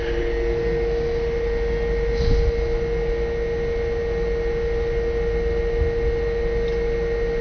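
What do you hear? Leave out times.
A steady machine hum with one clear, constant tone and a low rumble underneath, with a couple of faint knocks.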